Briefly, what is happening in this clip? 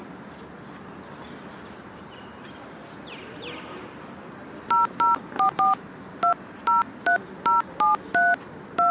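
Touch-tone telephone keypad being dialled.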